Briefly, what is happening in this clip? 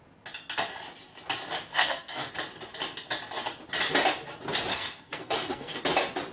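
A metal rod scraping, rattling and knocking inside the stainless steel kettle of a small popcorn machine, working loose corn that is stuck in it. The clatter comes in irregular spells with short pauses.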